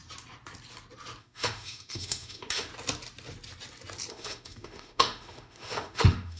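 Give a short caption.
Irregular clicks, taps and knocks of a laptop's metal palmrest assembly and hinges being handled and worked loose from the display on a desk.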